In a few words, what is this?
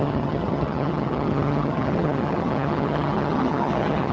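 car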